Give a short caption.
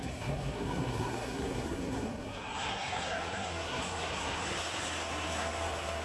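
Propeller aircraft flying low past, with a steady low engine drone.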